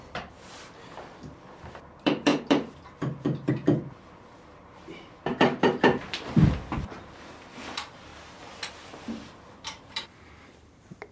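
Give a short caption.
Handling noise in a small room.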